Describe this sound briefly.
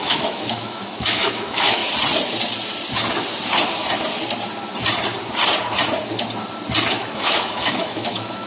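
Automatic double-end wire crimping and shrink-tube inserting machine running.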